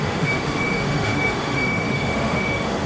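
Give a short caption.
Steady foundry machinery noise near a melting furnace: a constant high-pitched whine over a broad, even roar.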